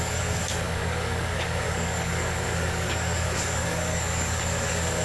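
A steady low mechanical hum with several faint, light knocks of a wooden spoon against an aluminium pot as boiled potatoes are mashed with butter.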